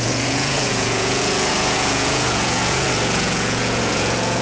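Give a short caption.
Full-size Ford Bronco's engine running loud at high revs under load as it churns through deep mud.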